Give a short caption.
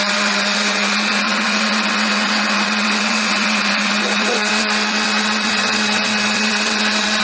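Corded random orbital sander starting up with a rising whine.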